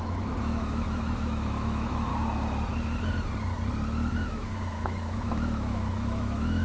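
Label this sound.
motorcycle engine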